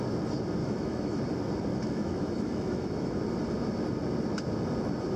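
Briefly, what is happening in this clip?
Cabin noise of an Airbus A321neo on approach, heard at a window seat beside the engine: a steady rush of engine and airflow with faint steady hums on top.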